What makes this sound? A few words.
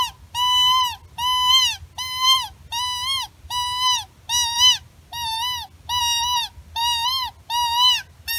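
predator call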